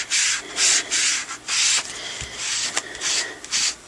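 Ink applicator tool rubbed over cardstock in short scrubbing strokes, about two a second, spreading wet alcohol ink into a background wash; the strokes ease off for a moment midway and pick up again.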